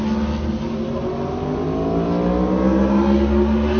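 A vehicle engine accelerating under load, its pitch climbing steadily, then breaking off near the end as it changes up a gear.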